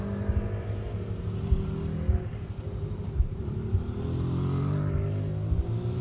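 Small 125cc motorcycles and a scooter riding past one after another, their single-cylinder-class engines pulling away; from about the middle on, engine notes rise as the later bikes accelerate past.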